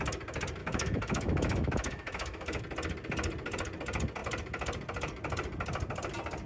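Powertrac 439 Plus tractor's diesel engine running under load with a rapid, even clatter as it pulls a seed drill.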